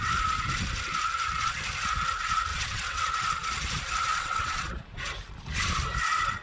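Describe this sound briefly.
Fishing reel cranked steadily while fighting a hooked tuna.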